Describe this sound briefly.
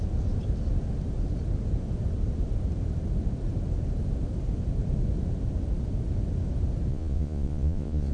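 Wind buffeting the microphone: a steady low rumble.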